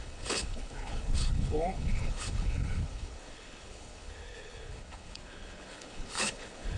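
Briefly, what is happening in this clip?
A Pro Plugger turf plugging tool is driven into the lawn underfoot and pulled out again, cutting out plugs of grass.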